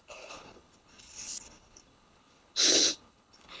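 A person breathing close to the microphone: two faint breaths, then one short, sharper breath about three seconds in.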